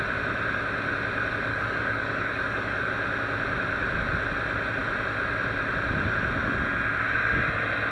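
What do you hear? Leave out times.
Large truck engine idling steadily, with a steady high whine over the low rumble.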